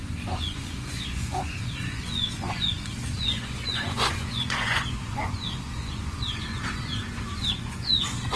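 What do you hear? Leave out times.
Bird chirping.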